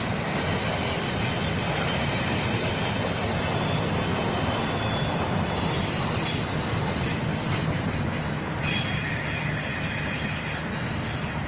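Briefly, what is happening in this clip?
Intermodal freight train's cars rolling along the rails.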